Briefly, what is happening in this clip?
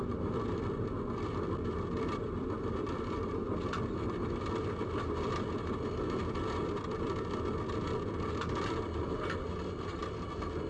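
Tram running along its rails, heard from inside the driver's cab as a steady low rumble.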